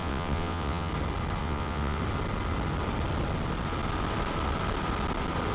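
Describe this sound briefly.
Yamaha MT-15's single-cylinder engine under full throttle in a drag run.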